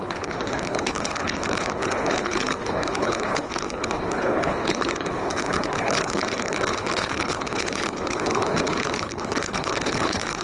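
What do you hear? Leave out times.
Bicycle rolling along a paved street, heard through a camera mounted on the bike: a steady rush of wind and tyre noise with frequent sharp clicks and rattles as it goes over bumps.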